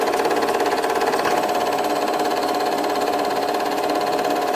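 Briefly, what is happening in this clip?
An 8mm film projector running: a steady mechanical whir with a constant tone through it.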